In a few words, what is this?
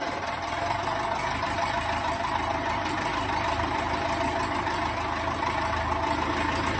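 tractor engine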